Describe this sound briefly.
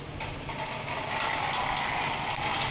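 A clear plastic dome cup lid being nosed and shoved across a tile floor by a ferret. It scrapes along the floor in long stretches, with frequent sharp clicks and clatters as it knocks and tips, over a low steady hum.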